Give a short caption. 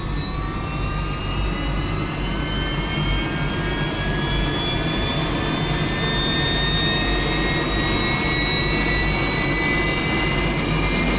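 Jet engine spooling up: a turbine whine climbing steadily in pitch over a low rumble.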